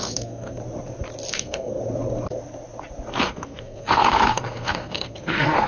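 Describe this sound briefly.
Small plastic zippered cases and containers being handled and opened: short, irregular bursts of crackling, scraping and clicking plastic with quiet gaps between.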